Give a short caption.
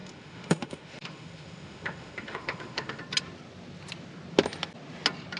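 Brass punch tapping the wheel studs and hub of a Land Cruiser's front hub, using the vibration to knock the cone washers loose: irregular sharp metallic taps and clinks, some ringing briefly.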